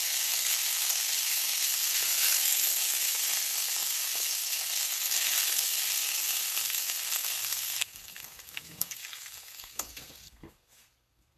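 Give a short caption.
Cube steaks dredged in seasoned flour sizzling as they fry in hot oil in a cast-iron griddle pan, a steady hiss.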